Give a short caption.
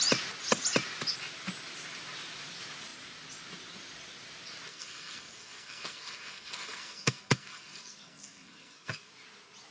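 Tropical forest ambience: a steady hiss of insects with scattered bird chirps.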